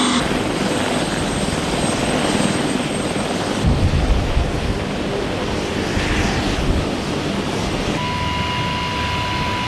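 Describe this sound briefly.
Military helicopters' turbine engines and rotors running, across several edited shots from the flight line and from inside a cockpit.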